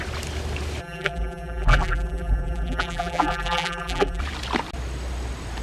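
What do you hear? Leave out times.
Shallow stream water splashing and trickling as a person wades and washes in it, with scattered small splashes over a low rumble.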